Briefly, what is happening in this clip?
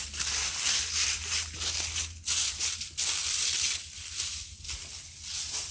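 Footsteps crunching and rustling through dry leaf litter, in a run of repeated bursts.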